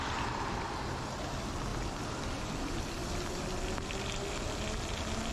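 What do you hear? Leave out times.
E-bike riding on a wet road: steady wind rush on the microphone and tyre hiss on the wet pavement.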